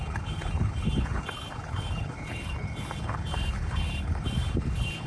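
A vehicle's reversing alarm beeping about twice a second, with a low engine hum beneath it and footsteps crunching in snow.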